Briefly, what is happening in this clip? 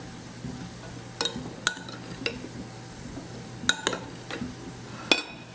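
Sliced onions and cumin seeds frying in hot oil in a stainless steel skillet.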